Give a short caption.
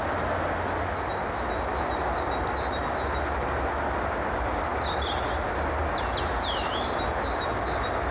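Steady low rumble and hiss of a train still far off down the line, not yet getting louder. Over it a small bird chirps.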